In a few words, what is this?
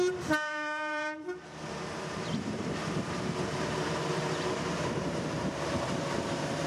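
diesel locomotive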